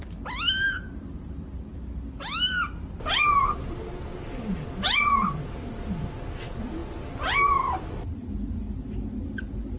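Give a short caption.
Kittens meowing, several in turn.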